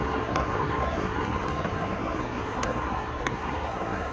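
Steady rushing noise of heavy rain and fast-flowing floodwater filling a street, with a few faint ticks.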